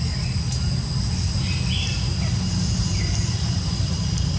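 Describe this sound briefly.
Outdoor ambience: a steady low rumble under a constant high-pitched insect drone.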